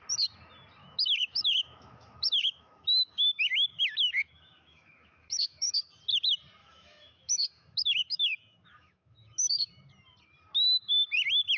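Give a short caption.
Oriental magpie-robin singing loudly in rapid phrases of sharp whistled notes, many sweeping downward, coming in bursts one after another.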